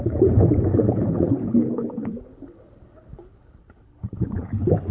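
Low rumbling, crackling noise in two stretches: one about two seconds long at the start, and a shorter one near the end.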